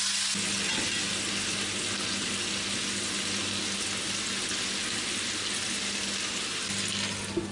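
Pieces of nutria meat sizzling in a cast-iron frying pan as they are laid back in and pushed about with a metal spatula. The sizzle is loudest for the first half second, then settles to a steady frying hiss with a few light clicks of the spatula.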